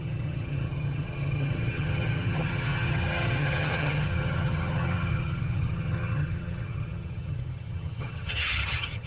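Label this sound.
motorcycle engine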